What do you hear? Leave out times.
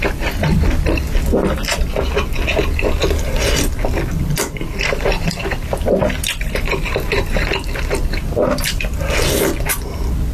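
Close-miked eating of spicy noodles: irregular wet chewing and slurping, with sharp little clicks from mouth and chopsticks.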